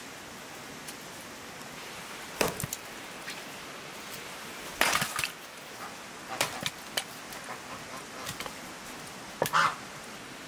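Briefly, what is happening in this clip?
Scattered sharp knocks and cracks from bricks being set down against each other and dry wood being split off a log by hand, over a steady hiss.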